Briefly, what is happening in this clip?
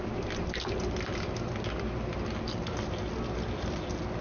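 Boiling water poured in a thin stream into a stainless steel bowl over two tomatoes, faintly trickling and splashing.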